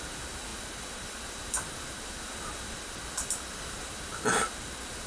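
Computer mouse clicks: four short, sharp clicks spread over a few seconds, the last, about four seconds in, the loudest. A steady low hum runs underneath.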